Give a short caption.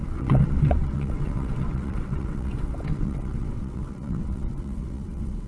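UAZ 2206 van driving along a gravel track, heard from a dash camera inside the cab: steady engine and road noise.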